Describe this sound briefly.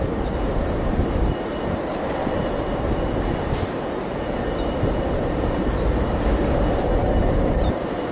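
Steady low rumble of a large RORO cargo ship's engines passing close by as it gets under way, with wind buffeting the microphone.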